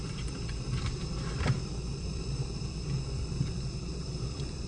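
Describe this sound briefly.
Steady low rush of a small camping gas stove burning under a metal pot.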